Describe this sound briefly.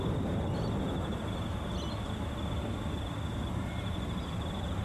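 Distant airliner engine noise: first a QantasLink Dash 8 Q400 turboprop's engines running after landing, a low rumble with a steady high whine.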